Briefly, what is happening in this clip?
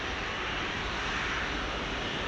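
Airbus A330-300's twin turbofan engines running at low taxi power as the airliner rolls slowly along the ground, a steady rushing noise with a thin high whine.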